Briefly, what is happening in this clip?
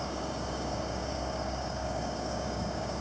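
Komatsu PC78 excavator's diesel engine running steadily under hydraulic work.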